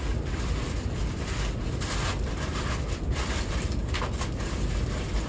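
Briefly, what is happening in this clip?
Aluminum foil crinkling and rustling in bursts as it is folded and pressed into trays by hand, over a steady low rumble.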